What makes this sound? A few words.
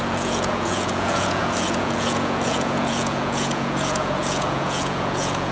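ratchet wrench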